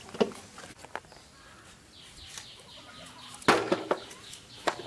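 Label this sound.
chicken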